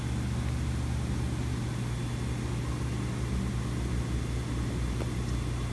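A steady low electrical-sounding hum with a faint hiss behind it, even throughout, with no other event.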